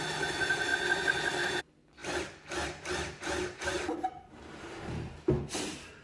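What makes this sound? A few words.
drill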